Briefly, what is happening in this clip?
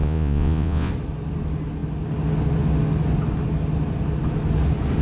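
Mercedes-Benz Citaro O530G articulated bus with ZF Ecomat automatic gearbox under way, heard from inside the saloon: a steady low engine drone with road and body noise.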